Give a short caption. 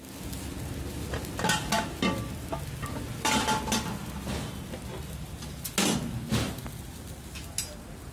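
Steel spatula scraping and knocking against a steel karahi as chicken is stirred in its gravy.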